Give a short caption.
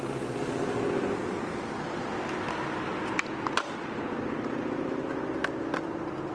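Skateboard wheels rolling on concrete sidewalk, with sharp clacks of the board popping and landing flat-ground tricks several times through the stretch.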